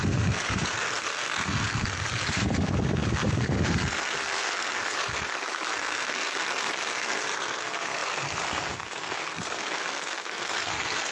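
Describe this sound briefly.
Steady hiss of heavy rain.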